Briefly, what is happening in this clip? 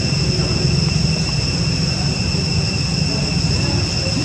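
Insects droning steadily, two high, unwavering tones held throughout, over a constant low rumble.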